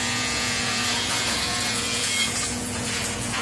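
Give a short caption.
LogRipper-200 one-pass multi-rip sawmill running while a cedar stem is fed through and ripped into half-inch boards.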